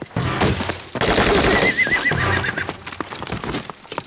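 Drama soundtrack: a horse whinnies, one wavering call about two seconds in, over the noise of a scuffle with repeated sharp blows.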